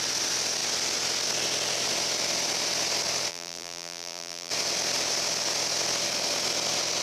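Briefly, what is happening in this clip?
Steady drone of a Piper Cherokee Arrow's single piston engine and propeller in flight, heard from inside the cabin, with a constant high hiss over it.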